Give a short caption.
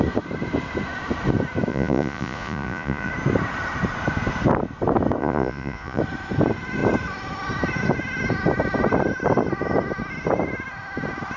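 Two-tone sirens of a police car and ambulances on an urgent run, several alternating hi-lo sirens sounding at once as the vehicles approach and pass.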